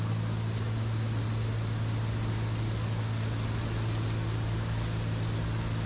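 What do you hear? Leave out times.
Steady drone of a Cessna 310Q's two six-cylinder piston engines and the airflow, heard inside the cabin in flight, even and unchanging.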